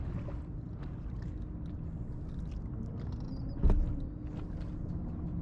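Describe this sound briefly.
Bow-mounted electric trolling motor on a bass boat humming steadily under wind and water noise.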